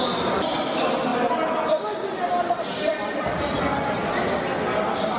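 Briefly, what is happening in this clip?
A basketball dribbled on an indoor court under the steady chatter of spectators in a reverberant gym.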